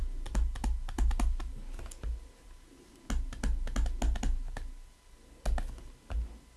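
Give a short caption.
Stylus tapping and scratching on a tablet screen during handwriting: a run of irregular clicks and soft knocks.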